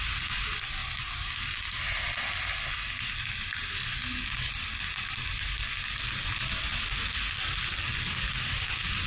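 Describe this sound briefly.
Chopped garlic frying in hot oil for a baghar (tarka), a steady sizzling hiss with many small scattered pops and crackles.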